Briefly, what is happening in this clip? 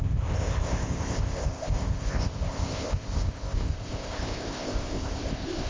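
Artificial rock waterfall splashing into a swimming pool, a steady rush of water, with wind buffeting the microphone in a fluctuating low rumble.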